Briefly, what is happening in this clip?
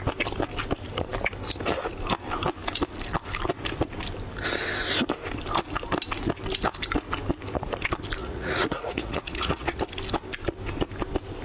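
Close-miked eating of pickled mud snails: dense crackling and clicking as the thin shells are bitten and the meat is sucked out and chewed, with a few short hissing swells.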